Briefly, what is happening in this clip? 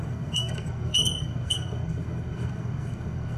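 Small clicks and taps of a steel hex key working the adjuster screw into the Onewheel GT's aluminium VRH swingarm.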